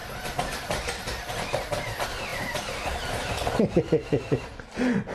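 Remote-control clamp-brick bulldozer (CADA C61056) running on its two L-motors: motor and gear whine with the tracks clattering over loose plastic bricks, the motors labouring under the model's weight. A quick run of sharper sounds comes about three and a half seconds in.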